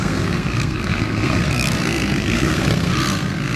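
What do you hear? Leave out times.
Motocross dirt bike engines running and revving up and down as the bikes ride the bumps of a dirt track.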